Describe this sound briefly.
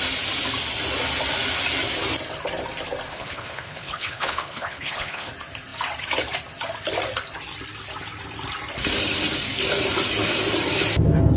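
Raw rice being scooped and poured into a plastic bowl, with short rattles and knocks.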